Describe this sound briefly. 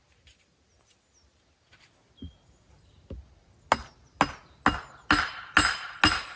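A hammer striking a wooden pole to fix it in place, each blow sharp with a short ringing tail. There are about six spaced blows.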